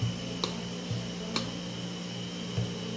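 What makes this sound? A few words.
whisk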